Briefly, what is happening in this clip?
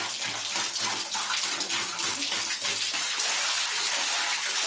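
Water gushing out from under the loosened heating-element flange of an electric storage water heater and splashing into a bathtub below: the water left in the tank draining out.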